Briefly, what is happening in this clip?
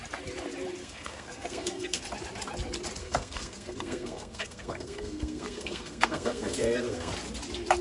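Racing pigeons cooing in the loft, many overlapping coos going on continually, with a few faint clicks scattered through.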